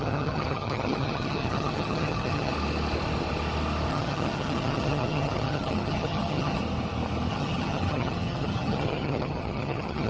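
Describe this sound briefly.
Vehicle engine running steadily during a drive.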